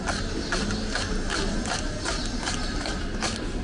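Kitchen knife slicing green chillies into rings on a wooden cutting board: sharp, even taps of the blade striking the board, about two and a half a second.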